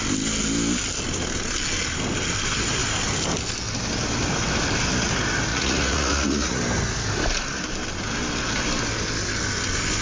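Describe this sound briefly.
Off-road motorcycle engine running under load on a dirt trail, the revs rising and dropping several times in short bursts.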